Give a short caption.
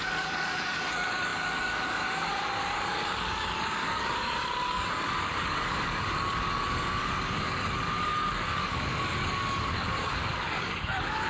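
Racing kart's Honda GX270 single-cylinder four-stroke engine running hard in a race.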